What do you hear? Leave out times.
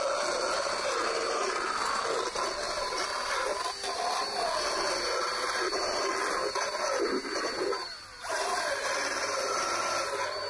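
Motorised equine dental float grinding down a horse's teeth: a steady high motor whine over a rasping grind that wavers as the burr works along the teeth.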